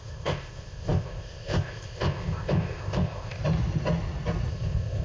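Steam locomotive working along the line, its exhaust chuffing about twice a second over a low rumble. The beats grow louder toward the middle and ease off slightly near the end.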